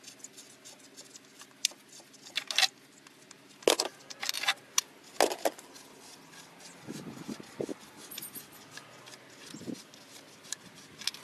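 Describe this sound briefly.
Spark plug lead boots being twisted and pulled off the plugs of an Opel Astra F 1.4 engine: scattered clicks, rubber and plastic rubbing.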